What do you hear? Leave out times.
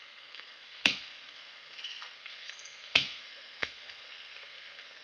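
Three sharp knocks.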